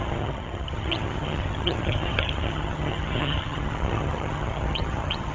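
Short, high chirps from small garden birds: several in the first half and a pair about five seconds in, over a steady low rumble. A brief low thump about halfway through is the loudest sound.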